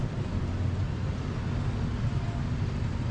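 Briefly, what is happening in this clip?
Street traffic: a motor-vehicle engine idling nearby gives a steady low hum, with general road noise around it.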